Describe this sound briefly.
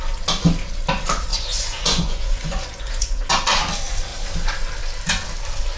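A spatula stirring chunks of meat and tripe through a thick, oily pepper sauce in a stainless steel pot: wet squelching with irregular scrapes and knocks against the pot.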